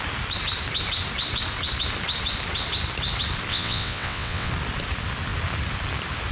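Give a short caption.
Steady monsoon rain hissing.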